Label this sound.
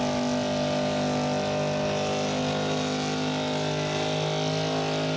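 pickup engine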